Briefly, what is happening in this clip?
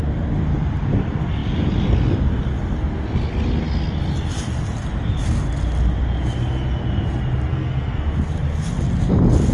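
Wind buffeting the microphone.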